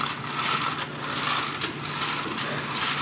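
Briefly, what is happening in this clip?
Plastic LEGO gears and axles whirring and clicking as the model plane's propeller mechanism spins, a steady rattling run.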